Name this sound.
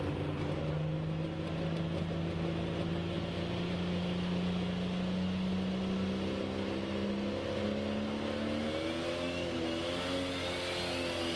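tractor engine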